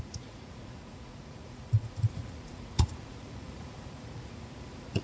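Keystrokes on a computer keyboard: a few scattered key clicks, with a sharper one about three seconds in and two quick ones near the end, over a steady low hiss.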